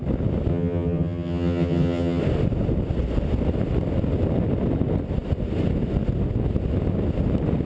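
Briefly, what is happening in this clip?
Wind buffeting a GoPro camera's microphone as a skier runs downhill, a steady low rumble.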